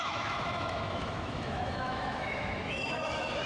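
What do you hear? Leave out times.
Basketball bouncing on a hardwood gym floor during a youth game, amid overlapping chatter from players and spectators that echoes in the large hall.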